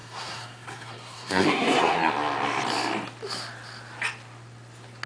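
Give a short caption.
Breathy snuffling and blowing noises from an adult nuzzling a baby.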